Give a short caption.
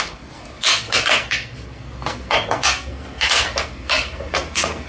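A dog chewing and crunching an empty plastic drink bottle.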